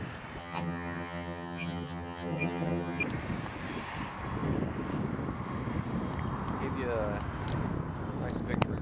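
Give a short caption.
Twin electric motors and propellers of a FlightLineRC F7F-3 Tigercat radio-controlled model running at about two-thirds to three-quarters throttle on a straight, level pass.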